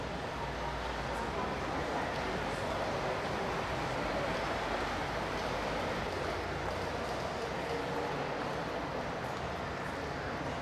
budapest, Ferenciek tere 10-11, shopping arcade
inside of one of the budapest shopping arcades, steps and a child
international city scapes and social ambiences
Közép-Magyarország, Magyarország, European Union